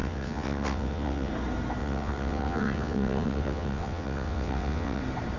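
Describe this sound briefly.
Steady low drone of a coach's engine heard from inside the cabin while the bus moves slowly, with faint voices in the background.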